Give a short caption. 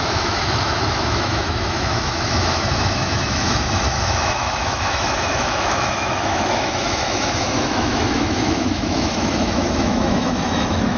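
Twin-engine Boeing 767-300ER jet engines at takeoff thrust as the airliner rolls down the runway and lifts off.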